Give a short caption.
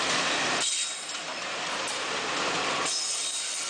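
A passenger train hauled by twin WDM3D diesel locomotives passing close by.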